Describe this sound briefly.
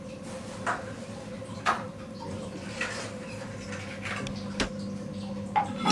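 Kitchen dishware at a sink: a metal tumbler and other utensils clinking and being set down.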